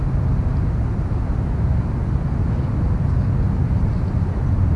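A steady, low outdoor rumble with no distinct events.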